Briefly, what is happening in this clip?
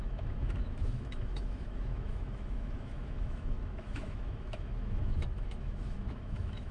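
Toyota Tacoma pickup's engine running at low, steady revs as the truck crawls over a rocky trail, with scattered clicks and knocks from the rocks and the truck body.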